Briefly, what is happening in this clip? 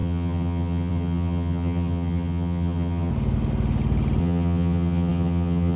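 Diesel engine idling steadily, a close, even drone that holds the same speed throughout.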